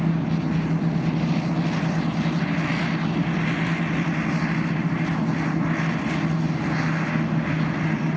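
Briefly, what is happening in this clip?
Caterpillar D8K crawler tractors' diesel engines working under load while pulling and pushing towed hydraulic scrapers to strip topsoil: a loud, steady drone with a strong constant low hum.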